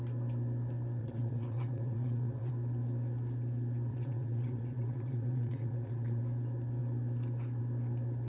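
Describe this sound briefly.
A deck of Pokémon trading cards handled and shuffled by hand: faint scattered card clicks and rustles.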